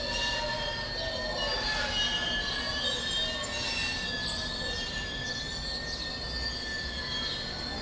C. Ignacio Rayón, Obregon, León, Gto., Mexico - Tortillería “El Globo” grabada desde la cuadra de enfrente y una Combi pasando al final.
Tortilleria "El Globo" was recorded from the block in front and a Combi passed by at the end of the recording.
I made this recording on june 5th, 2022, at 8:14 p.m.
I used a Tascam DR-05X with its built-in microphones and a Tascam WS-11 windshield.
Original Recording:
Type: Stereo
Esta grabación la hice el 5 de junio de 2022 a las 8:14 horas.